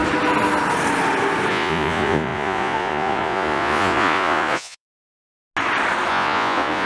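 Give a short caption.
Road traffic passing close by: car engine and tyre noise, swelling and fading as vehicles go past.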